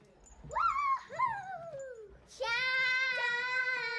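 Young girls' voices: a wavering, sliding call in the first half, then a long, loud, held high shout. Small hanging bells tinkle faintly near the start.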